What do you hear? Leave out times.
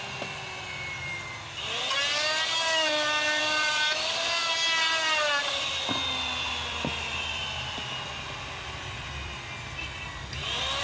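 Handheld electric router rounding off the square head of a wooden sickle handle.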